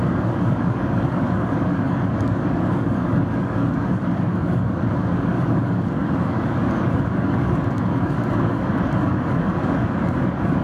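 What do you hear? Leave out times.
Steady road and engine noise of a car cruising through a long highway tunnel, heard from inside the cabin: an even rumble with a faint steady tone.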